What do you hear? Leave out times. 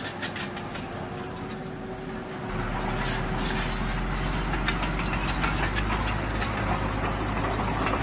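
Diesel engines of a small crawler bulldozer and a dump truck working under load, with scattered clanks.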